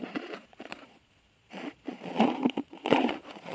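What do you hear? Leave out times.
Loud handling noise.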